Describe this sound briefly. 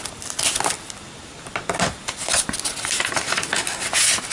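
White paper envelope being torn and pulled open by hand: short tears and paper rustling and crinkling.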